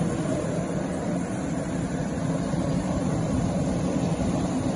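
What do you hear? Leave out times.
Cretel crate washing machine running, its water jets spraying inside the wash tunnel as a steady rushing noise.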